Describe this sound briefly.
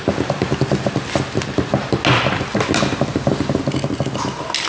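Plastic motor-oil jug handled by a gloved hand: a run of quick soft knocks and rustles.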